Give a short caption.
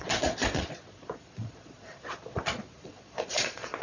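Pages of a picture book being flipped and handled.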